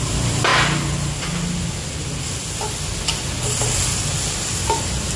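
Milk sauce with onions and garlic simmering and sizzling in a cast iron skillet, stirred with a metal spatula, with a few light clicks of the spatula. A single sharp knock about half a second in is the loudest sound.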